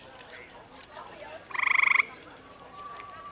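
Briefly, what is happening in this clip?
Frogs calling at a pond.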